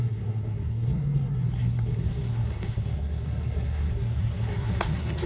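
Off-road vehicle's engine running at a steady, low rumble.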